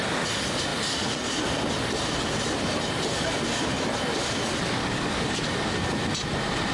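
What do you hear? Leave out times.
Beer bottling line running: glass bottles rattling along conveyors and packing machinery clattering steadily.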